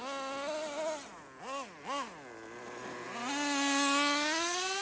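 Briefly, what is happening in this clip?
Traxxas T-Maxx's 2.5R nitro engine, a small glow-fuel RC engine, revving up and falling back again and again as the truck accelerates, backs off and passes by, with its pitch rising and sliding down on each surge.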